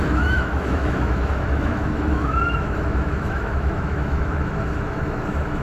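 MTR M-train electric multiple unit moving through an underground station, heard from inside the car: a steady low rumble of wheels on rail and running gear, with two short rising-and-falling squeals about half a second and two seconds in.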